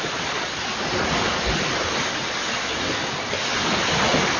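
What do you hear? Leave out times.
Ocean surf breaking and washing up the beach.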